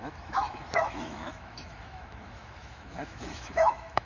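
A 10-week-old puppy giving short high calls while it bites and tugs a padded bite sleeve, a few about a second in and a louder one near the end.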